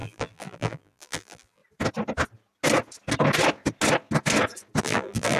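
Claw hammer striking along the edge of a wooden cabinet top, driving small nails. Quiet taps at first, then a run of sharp, loud blows about three a second from about two and a half seconds in.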